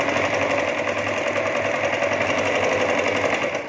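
Sewing machine running steadily with a rapid, even needle stroke while stitching a shoulder seam. It stops shortly before the end, followed by a brief click.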